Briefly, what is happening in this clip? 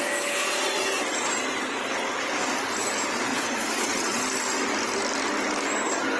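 A slow-moving line of cars running along the road, a steady mix of engine and traffic noise with no sharp revs.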